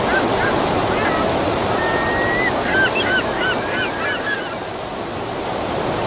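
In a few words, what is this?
goose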